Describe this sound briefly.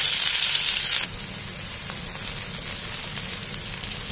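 Sliced onions sizzling in hot oil in a frying pan as they are stirred.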